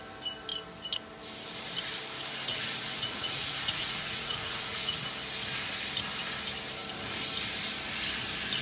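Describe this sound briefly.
A few sharp metal clinks as steel wheel-hub outer rings are handled.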